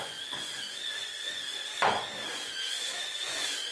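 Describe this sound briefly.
Electric spin scrubber running with a high, slightly wavering whine, its spinning brush head scrubbing the bathtub, with a few short scrapes and knocks against the tub.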